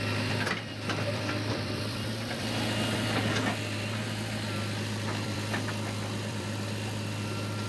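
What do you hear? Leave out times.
JCB 3DX backhoe loader's diesel engine running steadily while the backhoe digs and dumps soil.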